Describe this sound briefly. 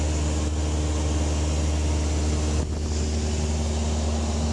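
A light single-engine propeller aircraft's engine and propeller drone steadily in cruise, heard from inside the cabin: a loud low hum with steady tones above it and a hiss of rushing air.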